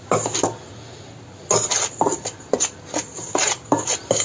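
Metal spoon scraping and clinking against a stainless steel bowl while stirring a dry mix of flour, semolina and gram flour, in irregular strokes. One stroke comes just after the start, then a quiet second, then a steady run of strokes.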